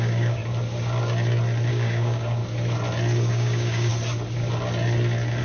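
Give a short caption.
Small portable electric cement mixer running: the motor hums steadily while the drum tumbles wet concrete mix with a rhythmic swish.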